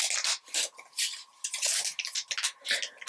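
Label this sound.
foil wrapper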